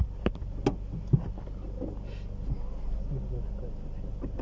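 Low steady rumble inside a car cabin, with a quick run of sharp clicks and knocks in the first second and a half.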